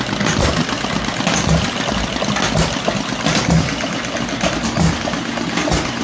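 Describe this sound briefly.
Small model engine running.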